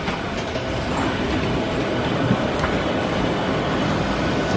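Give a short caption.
Wheels of rolling carry-on suitcases rumbling and clattering over the jet bridge floor, with footsteps, over a steady hum.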